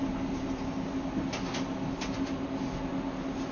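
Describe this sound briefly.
Interior running sound of an NGT8B tram moving along the street: a steady electric hum over the rumble of wheels on rails, with scattered clicks and rattles.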